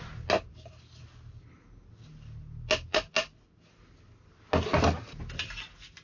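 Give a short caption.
Tools handled and set down on a wooden workbench: a metal hole saw, a plastic ruler and a metal square clattering in scattered sharp clicks and knocks.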